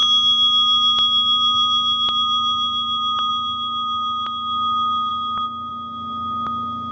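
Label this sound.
singing bowl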